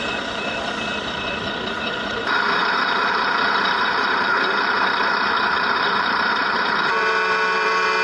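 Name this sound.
RC truck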